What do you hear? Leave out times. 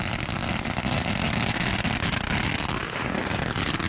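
Long strings of firecrackers going off in a dense, continuous rapid crackle.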